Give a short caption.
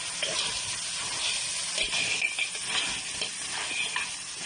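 Crabs stir-frying in a wok, sizzling steadily while a spatula tosses them.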